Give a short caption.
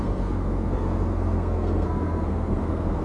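Car driving, heard from inside the cabin: steady engine and tyre noise on the road.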